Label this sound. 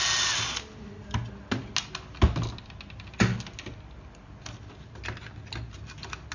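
drill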